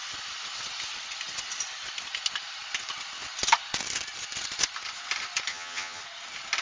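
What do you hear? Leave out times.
Hands working on a fan heater's sheet-metal innards.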